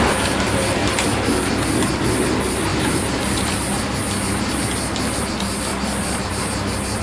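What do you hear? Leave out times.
HO-scale model freight train rolling over the track behind a Hornby Jouef 141 TA steam tank locomotive.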